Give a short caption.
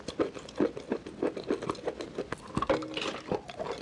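Close-miked wet chewing and lip-smacking of a cream cake coated in dark cookie crumbs, a dense run of quick, sticky mouth clicks with no pause.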